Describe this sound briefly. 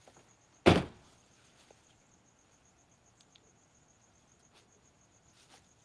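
Car engine running.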